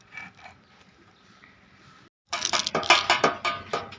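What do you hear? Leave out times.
Fresh coriander being plucked by hand: crisp rustling and snapping of leaves and stems with small clicks.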